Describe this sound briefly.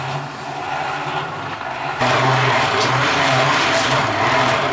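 Hand-cranked bench grinder whirring as it is turned, with a small metal knife part rubbed against its spinning buffing wheel.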